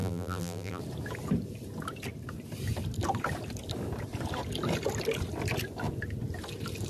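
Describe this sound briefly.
Small boat's motor running steadily at low speed.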